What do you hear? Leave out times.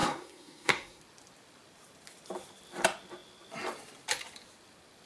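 Irregular knocks, clicks and a brief scrape of wood and metal as an M1 Garand's barreled action is pushed and worked into its wooden stock. The parts bind because the guide rod is fitted upside down.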